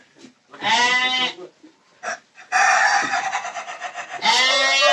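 Sheep bleating in the pen, with a rooster crowing: three calls, a bleat about a second in, a harsher call in the middle, and a long bleat near the end.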